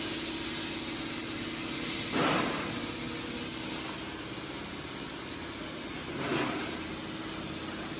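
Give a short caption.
Steady hum and hiss of a laser cutting machine running.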